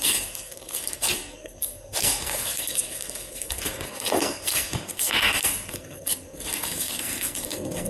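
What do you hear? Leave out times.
Glossy slime being squeezed, stretched and folded by hand, giving irregular sticky crackles and clicks.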